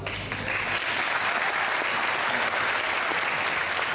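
Audience applauding, the clapping starting about a quarter second in as a man's speech breaks off and going on steadily, over a faint steady low hum.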